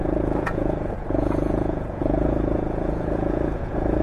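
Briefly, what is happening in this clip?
Honda SL230's single-cylinder four-stroke engine with an aftermarket muffler, ridden slowly over rough dirt trail.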